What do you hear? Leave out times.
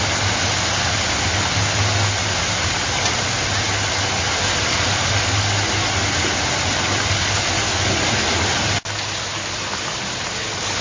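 Fountain jets and a spray-ball fountain splashing into a canal.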